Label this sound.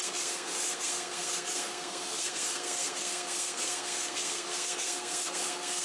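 sanding block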